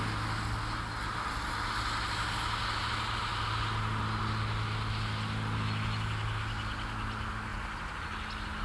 monheim, schleider weg, am schloss laar, flugzeug + pkw
flugzeugüberflug einer einmotorigen maschine am frühen abend, parallel vorbeifahrt eines pkw
soundmap nrw:
social ambiences, topographic field recordings